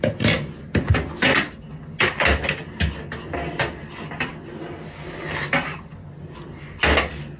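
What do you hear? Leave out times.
Irregular sharp clicks and clacks from handling a flat iron and comb while sectioning and straightening hair.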